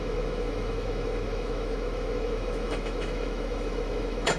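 Steady low hum and hiss, with a few faint handling clicks about three seconds in and one sharp click near the end as an oscilloscope probe's clip is fitted onto a stereo plug.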